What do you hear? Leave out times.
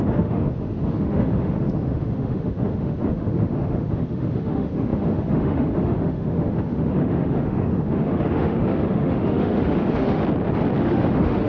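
Wind buffeting the camcorder's microphone, a steady rumbling rush with gusty swells throughout.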